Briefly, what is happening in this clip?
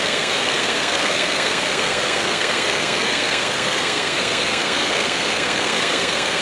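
Steady, unchanging rush of airflow and engine noise from a small single-engine propeller plane in level flight, with no distinct engine tone standing out.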